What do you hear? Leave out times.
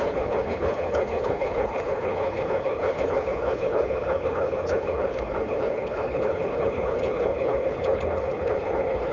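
MTH Premier O-scale PRR Q-2 4-4-6-4 model steam locomotive running along the track. Its Proto-Sound 2 sound system plays steady steam-locomotive running sounds over the hum of its motor and wheels on the rails, with an occasional sharp click.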